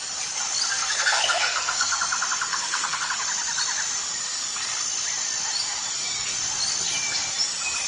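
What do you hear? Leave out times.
Tropical jungle ambience.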